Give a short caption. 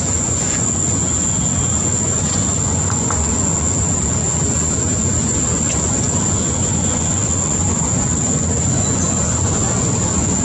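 Forest insects keeping up one steady, unbroken high-pitched trill, over a low even background hiss.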